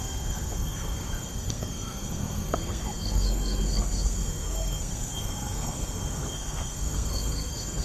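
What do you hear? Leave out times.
Insects chirping in quick groups of three or four high pulses over a steady high insect drone. Underneath, soft low puffs of breath as a man blows through a hollow wooden hand-drill spindle to coax its ember into the dry banana-leaf tinder.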